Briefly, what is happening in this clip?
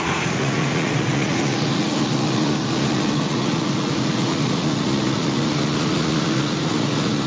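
Light helicopter's engine and rotor running steadily in flight, heard from inside the cabin: a constant loud drone of low tones over a rushing hiss.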